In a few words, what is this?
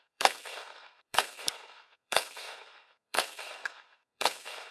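pistol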